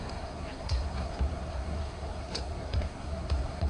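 Scattered light clicks of computer input, about six in four seconds, over a faint steady electrical hum.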